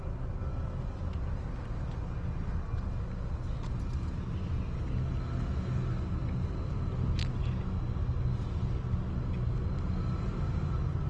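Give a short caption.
Steady low rumble of road traffic.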